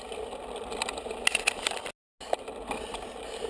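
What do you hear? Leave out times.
Mountain bikes on a gravel track: a steady crunch of tyres and shoes on gravel, with the bikes' rattles, clicks and scrapes.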